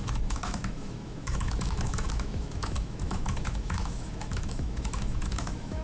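Typing on the NexDock Touch's laptop-style keyboard: a quick, uneven run of key clicks.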